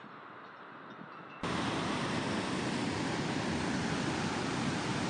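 Steady rush of a waterfall, fainter at first. About two seconds in it jumps abruptly to a much louder, closer rush of water cascading over rocks.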